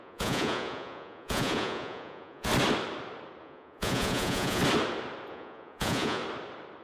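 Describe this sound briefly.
AK-pattern rifle in 7.62x39 firing about fifteen rounds.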